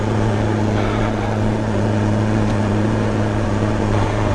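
BMW S1000RR inline-four sportbike engine running at a steady throttle while riding, its note holding one even pitch.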